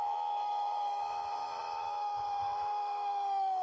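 A parade commander's long drawn-out shouted drill command, held loud on one pitch for about four seconds and falling away at the end, ordering the guard of honour to present arms.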